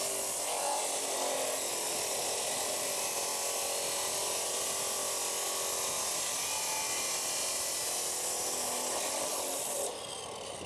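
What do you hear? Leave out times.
Hukan CM2250 2250 W abrasive cut-off saw with its disc grinding through a rectangular steel tube: a loud, steady, dense grinding noise.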